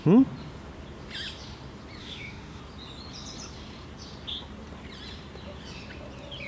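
Birds chirping here and there over a steady background hiss. A single short spoken word from a man just after the start is the loudest sound.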